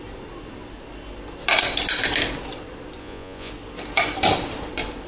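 A steel plate clatters against an aluminium pressure cooker as washed chana and moong dal are tipped into it. There are two bursts of metallic clinks and rattles, about two seconds in and again near the end.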